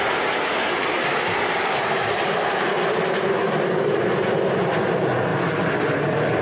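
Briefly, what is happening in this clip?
A formation of Aermacchi MB-339 jet trainers flying overhead, their turbojet engines making a loud, steady rush with slowly shifting tones as they pass.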